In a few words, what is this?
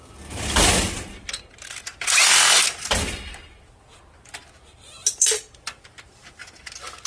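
cordless drill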